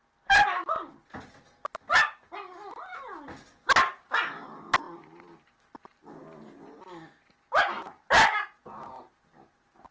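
A puppy barking at a door: a string of sharp barks in twos and singles, with quieter vocal sounds between them.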